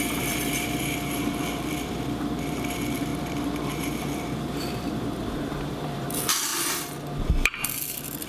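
Dry rice grains pouring from a glass jar into a stainless-steel measuring cup, a steady granular rattle, with a louder rush about six and a half seconds in and a sharp click soon after. A steady hum sits underneath.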